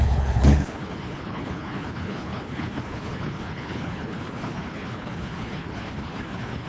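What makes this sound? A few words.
truck engine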